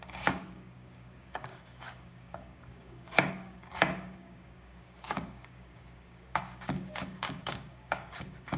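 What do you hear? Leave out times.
Chef's knife chopping onion on a wooden cutting board: single sharp knife strikes at irregular intervals.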